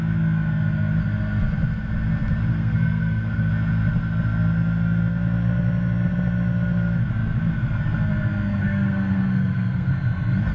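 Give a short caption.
Triumph motorcycle engine running hard at track speed, its pitch rising and falling several times as the revs change through the corners, with steady wind and road noise at the bike-mounted camera.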